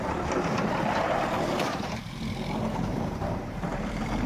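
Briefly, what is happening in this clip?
Snowplow dump truck passing close by, its engine running as the front blade pushes snow along the road.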